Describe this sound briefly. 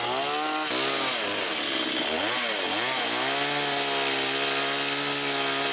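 Chainsaw cutting into a wooden boat keel, trimming it back so the new rudder can swing freely.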